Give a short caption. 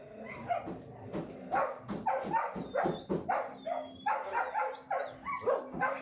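A group of rescued shelter dogs barking and yipping, with short, sharp barks following one another rapidly throughout and some overlapping.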